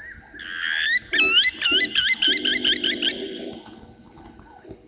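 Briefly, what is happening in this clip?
Night chorus of frogs and insects.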